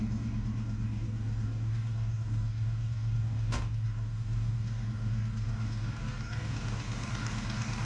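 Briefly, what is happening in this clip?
Ford 5.0L (302) small-block V8 with Trick Flow Track Max cam, long-tube headers and Flowmaster mufflers idling steadily through true dual exhaust.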